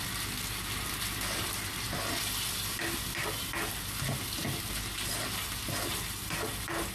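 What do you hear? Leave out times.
Buro (fermented fish with rice), tomatoes and onions frying in a wok with a steady sizzle, while a spatula scrapes and taps against the pan at irregular moments as the mixture is stirred.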